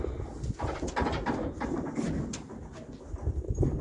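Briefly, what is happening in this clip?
Short animal calls.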